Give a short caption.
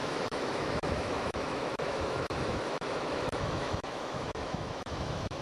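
Steady rushing noise of wind on a camcorder microphone.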